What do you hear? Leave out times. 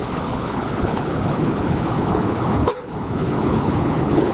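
Heavy loaded lorries creeping past in a slow line of traffic: steady diesel engine and road noise, with horn toots.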